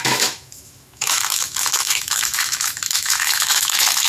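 Clear plastic wrapper of a trading card hanger pack being pulled open and crinkled by hand: a brief rustle at the start, then from about a second in, dense continuous crinkling.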